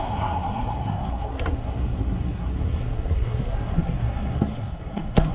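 Subway train running: a steady low rumble with a thin, steady high tone over it, and two sharp clicks, one about one and a half seconds in and one near the end.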